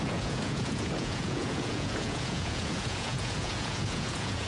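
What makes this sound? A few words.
rain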